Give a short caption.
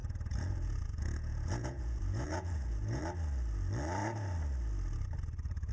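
A 1990 Honda Goldwing GL1500's flat-six idles through a pair of Harley-Davidson mufflers.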